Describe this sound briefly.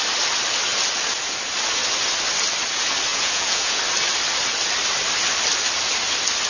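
Heavy rain falling steadily, an even hiss with a few sharper drop ticks scattered through it.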